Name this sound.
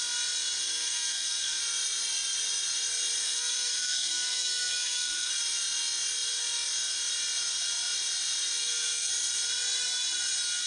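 RC helicopter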